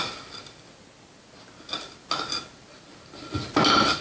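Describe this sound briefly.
A hairbrush clattering and knocking on a tiled floor as a puppy paws at it and picks it up in its mouth: a string of separate sharp knocks.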